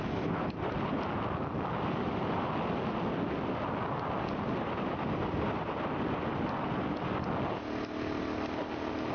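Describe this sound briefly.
X18 super pocket bike's small two-stroke engine running under way, its pitch rising and falling as the throttle opens and eases off, with wind noise on the helmet-mounted microphone.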